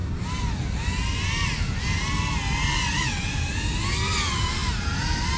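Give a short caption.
FPV quadcopter's brushless motors whining in flight, the pitch rising and falling with the throttle, over a steady low rumble.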